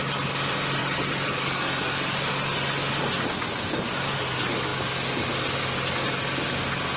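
A pickup truck running, its steady engine hum under a loud, constant rushing noise; the hum drops out briefly about halfway through.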